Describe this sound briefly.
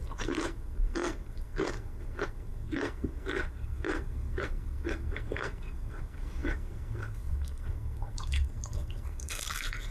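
Close-miked crunching and chewing of crispy fried chicken: a fast, irregular run of sharp crackles as the breaded skin is bitten and chewed.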